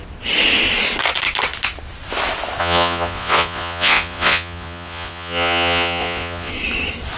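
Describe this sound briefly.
A tight white lab coat strained against the wearer's body and gloved hands: cloth rustling, stretches of tearing, and many sharp snaps of stitches and fabric giving way, in irregular clusters.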